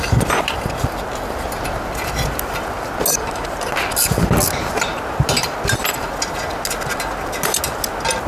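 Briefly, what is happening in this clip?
Steel spanners, nuts and studs clinking and tapping against one another and against an aluminium single-cylinder engine block as studs are threaded in and the nuts wound on and tightened. Irregular sharp metallic clicks.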